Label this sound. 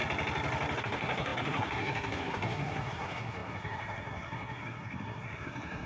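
power tiller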